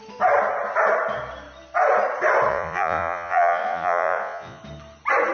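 Small dog barking repeatedly, about nine sharp barks at roughly two a second.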